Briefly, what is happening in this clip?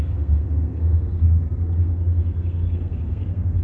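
Birds chirping in quick, repeated short notes over a steady low rumble.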